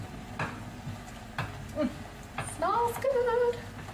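A knife chopping fresh dill on a cutting board, a few separate strokes about a second apart, over the low sizzle of fish frying in the pan. Near the end comes a short voiced sound that rises in pitch and then holds.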